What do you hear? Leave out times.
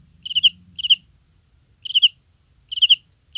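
An insect chirping.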